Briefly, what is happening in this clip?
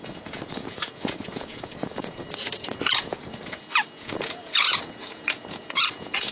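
A dozen or so short squeaks scattered through, several sliding down in pitch, from wooden boards being handled and fitted together.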